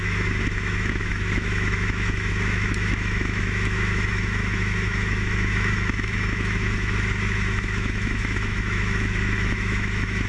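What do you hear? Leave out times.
Harley-Davidson Ironhead Sportster XL1000 air-cooled V-twin running under way on the road, heard from the bike itself.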